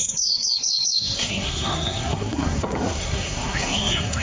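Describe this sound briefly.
Caged Hainan blue flycatcher singing: varied whistled phrases.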